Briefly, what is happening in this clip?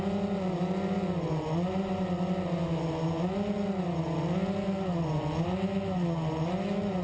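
Blade 350 QX quadcopter's motors and propellers whining, heard from the camera on its own frame.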